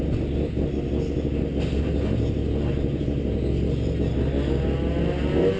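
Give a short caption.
Honda Civic Type R EP3's 2.0-litre four-cylinder engine idling steadily, heard from inside the race car's cabin.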